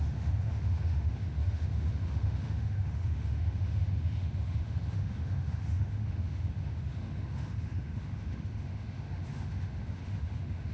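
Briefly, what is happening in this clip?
Freight train cars rolling past on the rails: a steady, loud, low rumble with a faint tick here and there.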